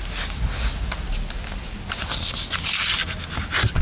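Plastic wrapping on a CD case being torn and peeled in scratchy rustling bursts, with a sharp click near the end.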